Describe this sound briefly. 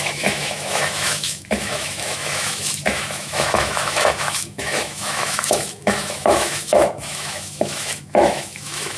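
Raw chicken mince, mixed with gram flour, chopped onion and spices, being kneaded and squeezed by hand in a plastic bowl: irregular soft squishing and rustling.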